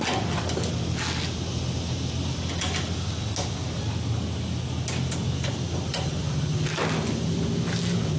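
Scattered light metallic clicks and clinks from sway bar end link hardware (bushings, washer, spacer and nut) being worked by hand, with a short scrape about six and a half seconds in, over a steady low hum.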